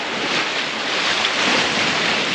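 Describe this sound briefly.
Seawater rushing and splashing along the hull of a sailboat running fast downwind, with wind buffeting the microphone.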